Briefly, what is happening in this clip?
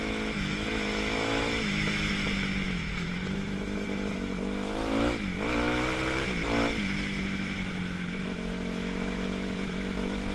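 2006 Kawasaki KX250F's single-cylinder four-stroke engine running under way, revving up and down again and again as the throttle is worked.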